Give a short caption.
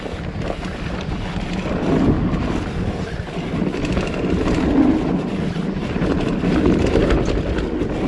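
Wind rushing over the microphone and tyres rolling on a dirt trail as a mountain bike is ridden at speed. It is a steady noise that swells and eases.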